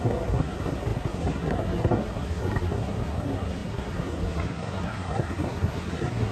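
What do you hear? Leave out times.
Kubota DC-70 combine harvester's diesel engine and threshing machinery running steadily under load while harvesting through mud, a constant low drone with busy mechanical clatter over it.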